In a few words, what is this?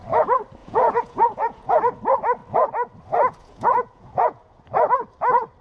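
dog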